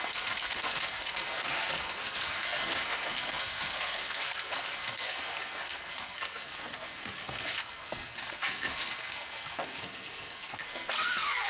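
Live sockeye salmon thrashing and splashing in the reef net and the water-filled holding pen, a dense, continuous crackle of slaps and splashes. Near the end there is a short, much louder burst with a falling whine.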